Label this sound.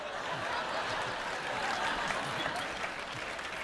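audience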